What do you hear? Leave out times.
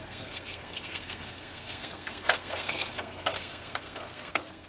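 A sheet of paper being handled and folded: faint rustling and crinkling, with a few brief crisper crackles as the creases are pressed.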